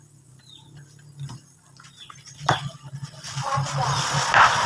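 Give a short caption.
Knife cutting asparagus on a wooden cutting board.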